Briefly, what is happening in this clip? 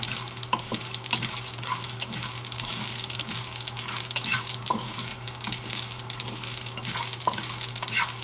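Wooden spatula stirring and scraping dry spice seeds (coriander and sesame) as they toast in a nonstick frying pan: a steady run of small scrapes, rattles and light crackles, over a steady low hum.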